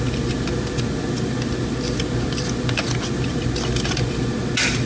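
Spoons scraping and tapping while cookie dough is scooped and dropped onto a paper-lined pan: faint scattered scrapes and ticks, then two sharp knocks close together near the end, the second the loudest.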